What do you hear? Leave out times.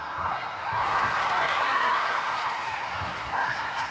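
Court sound from an indoor netball match.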